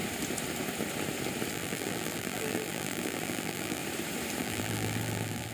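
Steady rushing noise of a river in full flood, with rain, filling the whole range from low to high. A low hum joins about four and a half seconds in.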